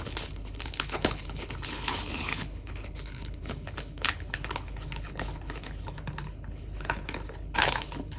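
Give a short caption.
A pudding powder sachet crinkling and crackling as hands handle it and tear it open.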